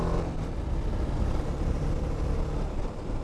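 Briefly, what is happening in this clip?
TVS Apache RR310's single-cylinder engine running on the move, heard from the bike itself.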